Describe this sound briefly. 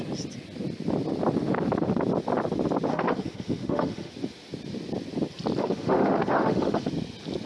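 Wind buffeting the microphone in gusts.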